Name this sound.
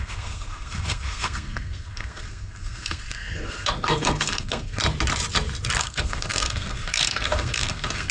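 ratchet wrench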